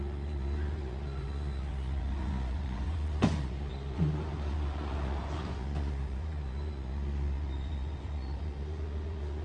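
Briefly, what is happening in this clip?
Heavy construction machinery running with a steady low engine rumble.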